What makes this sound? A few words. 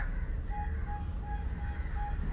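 crow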